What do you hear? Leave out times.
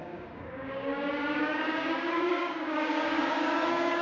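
Ferrari 550 GT1 race car's V12 at full throttle in three long accelerating runs, the pitch climbing through the gears and dropping at each upshift. A couple of sharp cracks fall between the runs.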